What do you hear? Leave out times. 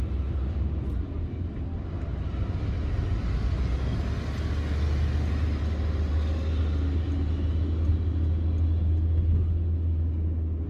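Cabin noise of a moving taxi.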